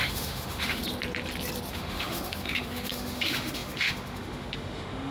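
Footsteps crunching on gritty concrete: a string of irregular small clicks and scuffs, the loudest about four seconds in.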